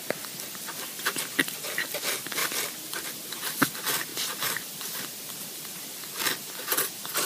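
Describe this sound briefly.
Domestic cat licking the inside of a plastic laundry basket: faint, irregular clicks of its tongue on the plastic.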